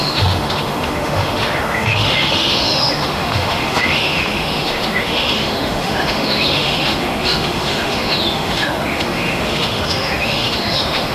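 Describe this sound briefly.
Small birds chirping on and off over a steady low outdoor background hum.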